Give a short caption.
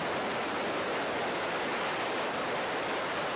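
Wind rushing over a helmet-mounted camera's microphone during wingsuit flight: a loud, steady hiss of airflow that does not let up.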